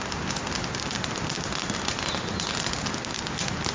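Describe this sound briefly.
Wood campfire crackling.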